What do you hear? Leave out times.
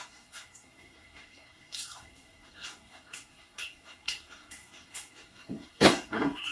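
Eating and drinking at a metal serving tray: scattered clicks and knocks of a spoon, chopsticks and a ceramic mug against the tray and bowls, with mouth noises of eating and sipping.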